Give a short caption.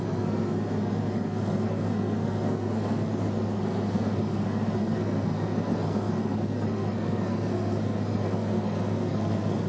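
Steady drone of a Cessna Silver Eagle's turboprop engine and propeller in flight, heard inside the cabin: a constant low hum under an even rushing noise, with no change in power.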